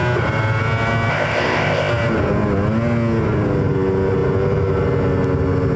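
Onboard sound of a 2004 Yamaha YZR-M1 MotoGP bike's 990 cc inline-four engine running at high revs. A little over two seconds in the revs dip and recover through a downshift from fourth to third gear, then hold steady, climbing slowly.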